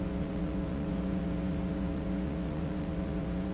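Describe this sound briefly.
Steady electrical hum: several constant tones over a faint hiss, unchanging throughout.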